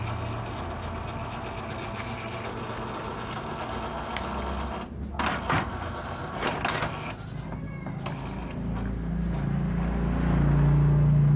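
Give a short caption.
Epson L4150 ink tank printer running a test print after being reset.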